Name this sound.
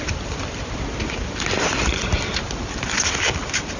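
trading cards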